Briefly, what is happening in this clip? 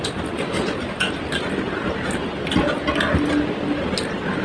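Eating sounds of a person eating rice and chicken curry by hand: chewing with wet mouth clicks and lip smacks, and fingers squishing rice on a plate.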